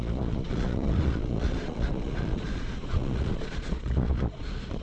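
Wind buffeting the microphone and gravel-bike tyres rumbling over a loose, sandy dirt road on a fast descent, with frequent small knocks as the bike rides over bumps.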